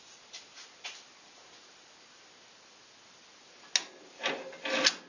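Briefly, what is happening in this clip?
Belt pulley shift lever and linkage on an Allis-Chalmers tractor being worked by hand, with the engine off.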